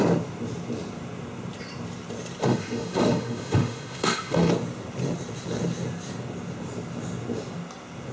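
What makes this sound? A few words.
blowtorch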